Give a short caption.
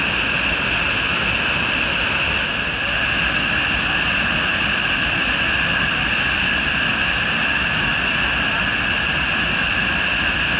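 Minoo Falls waterfall rushing steadily, with a steady high-pitched drone over it.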